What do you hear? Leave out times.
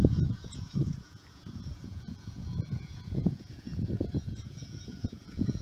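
Irregular low rumbling and bumping on a hand-held phone's microphone outdoors: wind buffeting and handling noise.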